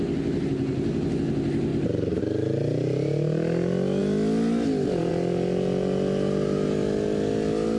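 2020 Kawasaki Ninja 400's parallel-twin engine through a full Jeskap exhaust with the catalytic converter deleted, running steadily and then revving up as the bike pulls away. Its pitch drops suddenly at an upshift about four and a half seconds in, after which it pulls on steadily.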